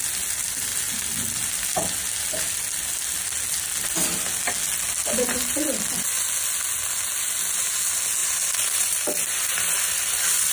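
Spicy pepper beef roast sizzling in oil in a nonstick frying pan, a steady hiss, its gravy cooked down nearly dry. A wooden spatula scrapes through it a few times as it is stirred.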